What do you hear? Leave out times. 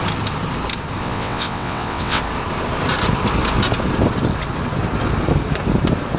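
Steady rumble of a sportfishing boat's engine mixed with wind across the microphone and water rushing past the hull, with scattered sharp clicks and knocks.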